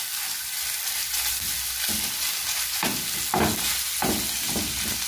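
Ground meat sizzling in olive oil with browned chopped onions in a nonstick frying pan. A wooden spoon scrapes against the pan several times as the meat is stirred and broken up.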